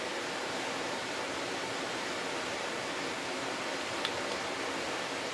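Steady, even hiss of background noise with one short, light click about four seconds in.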